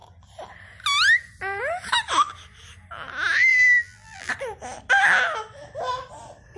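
Young child laughing and squealing in short high-pitched bursts, with one longer held squeal about three seconds in.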